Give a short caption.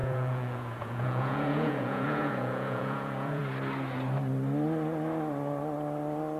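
Rally car engine revving hard on a gravel forest stage as the car approaches and passes. The engine note wavers.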